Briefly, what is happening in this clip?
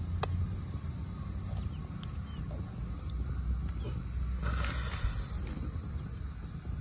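Steady, high-pitched insect chirring, like a chorus of crickets, runs throughout.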